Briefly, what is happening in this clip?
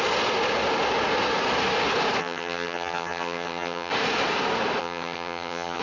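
Airbus A330-200's two Rolls-Royce Trent 700 turbofans at take-off power as the airliner rolls down the runway.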